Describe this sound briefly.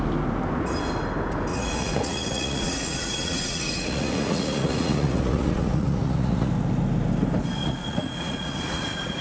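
M62 diesel locomotive's two-stroke V12 engine running loudly as it passes close.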